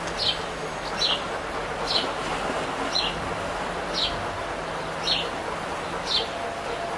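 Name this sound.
bird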